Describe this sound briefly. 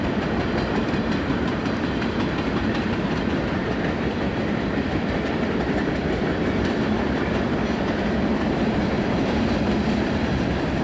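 Freight train cars (tank cars, boxcars and covered hoppers) rolling past, with a steady rumble and clickety-clack of steel wheels over the rail joints.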